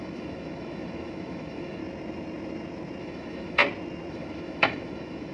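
Steady low machinery hum of a ship, with two sharp knocks about a second apart, a little after the middle.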